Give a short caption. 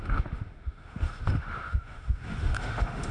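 Paintball markers firing in scattered pops over a heavy low rumble.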